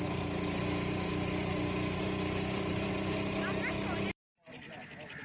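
Engine of an open-sided vehicle running steadily, heard from on board as it drives. It cuts off abruptly near the end, giving way to quieter outdoor sound with voices.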